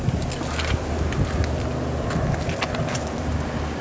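Steady low mechanical hum with wind noise on the microphone and a few light scattered clicks.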